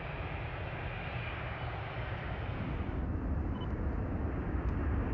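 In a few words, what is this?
jet engine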